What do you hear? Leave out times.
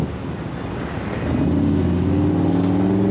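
Road traffic going past on the street, a steady hiss with engines passing.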